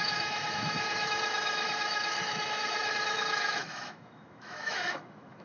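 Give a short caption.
A 12-volt electric winch motor whining in several runs, with brief pauses and a shift in pitch between runs.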